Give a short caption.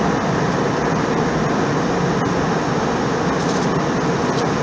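Steady cabin noise inside an airliner in flight: an even drone of engines and rushing air.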